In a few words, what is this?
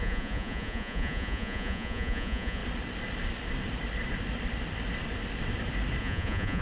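wind noise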